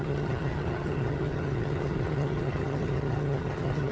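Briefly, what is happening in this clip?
Keihan Katano Line electric commuter train running at steady speed, heard from inside the front car: a steady rumble from the wheels and running gear with a steady motor whine over it.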